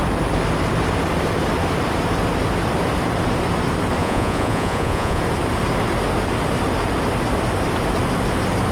鹿野溪, Beinan Township - On the Riverbank
Birdsong, Traffic Sound, Stream, On the Riverbank
Zoom H2n MS +XY
Taitung County, Taiwan, 7 September, 08:18